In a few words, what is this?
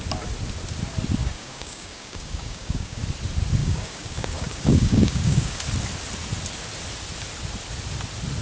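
slingshot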